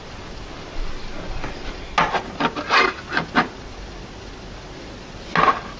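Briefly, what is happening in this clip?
Small taps and clicks of miniature items being handled and set down on a wooden dollhouse shelf, with light rubbing.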